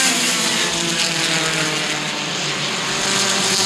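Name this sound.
race car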